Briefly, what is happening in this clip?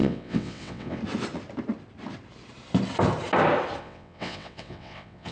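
Polystyrene hive panels with plastic edge strips being handled and pushed together on a wooden worktable.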